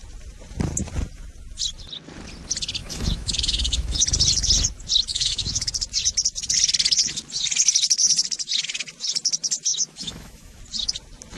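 A feeding flock of yellowhammers and Eurasian tree sparrows chirping densely, many short high calls overlapping, busiest in the middle. There are a few low thumps and a low rumble close to the microphone early on.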